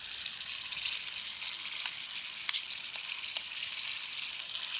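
Hot oil in a pot sizzling steadily as oliebollen, Dutch yeast-dough fritters, deep-fry in it, with a few short clicks about two to four seconds in.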